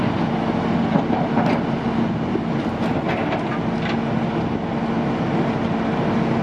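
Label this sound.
wrecker engine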